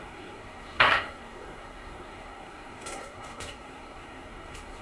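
Kitchenware clattering: one sharp clink about a second in, then a couple of faint clicks.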